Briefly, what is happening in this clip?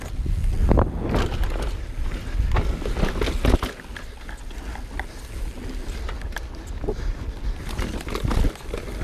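Mountain bike descending at speed: tyres rolling and skidding over rock and packed dirt, with frequent knocks and rattles as the bike hits bumps, under steady wind buffeting on the microphone.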